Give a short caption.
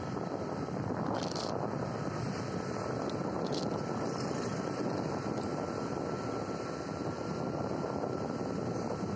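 Steady wind rushing over the microphone with engine and road noise from a moving vehicle, a loud even rumble with a thin steady whine underneath.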